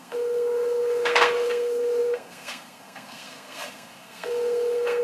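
Outgoing phone call ringing on a smartphone's speaker: a steady ringback tone, about two seconds on and two seconds off, with a second ring starting near the end while the call waits to be answered.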